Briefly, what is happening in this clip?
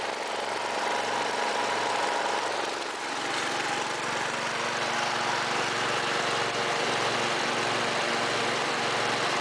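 Cub Cadet 127 garden tractor's single-cylinder Kohler engine running steadily with a fast, even chug.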